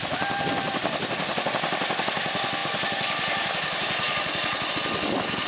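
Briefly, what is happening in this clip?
CH-47 Chinook tandem-rotor helicopter lifting off and climbing: a rapid, steady chop from its two rotors over a steady high-pitched whine from its twin turboshaft engines.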